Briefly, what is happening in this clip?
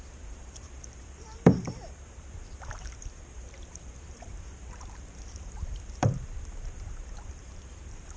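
Kayak being paddled on calm water, heard from a camera on its bow.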